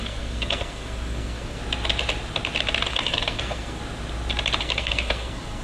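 Computer keyboard typing in several short bursts of keystrokes with pauses between them, over a low steady hum.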